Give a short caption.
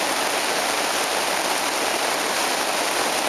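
Steady, even rain falling on the woods and pattering on a tarp overhead.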